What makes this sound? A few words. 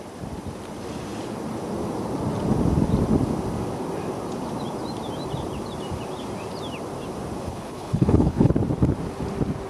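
wind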